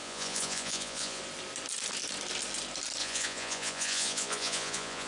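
Sesame seeds sprinkled by hand, landing on parchment paper on a baking tray in faint, scattered ticks, with a couple of slightly louder clicks about one and a half seconds in.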